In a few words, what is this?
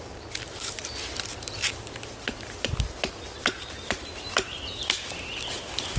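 axe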